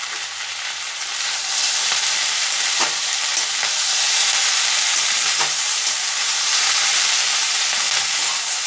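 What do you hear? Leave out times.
Onion stalks, potato strips, tomato and green chillies sizzling in oil in a stainless-steel kadai, stirred with a spatula that scrapes and clicks against the pan.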